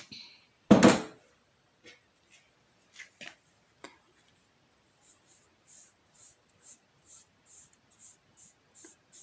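A single loud knock about half a second in, then fingertips rubbing a cloth wax strip pressed onto the eyebrow: soft, high brushing strokes about twice a second from about halfway.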